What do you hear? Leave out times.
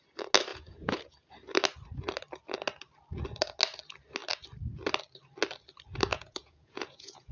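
Close-miked crunching and chewing of small white crumbly chunks in the mouth.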